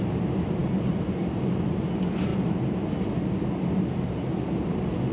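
Steady in-flight cabin drone of a Boeing 777-300ER at cruise: an even, low rumble of engine and airflow noise that holds constant throughout.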